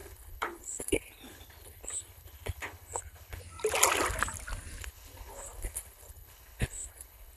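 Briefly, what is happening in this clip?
Water splashing.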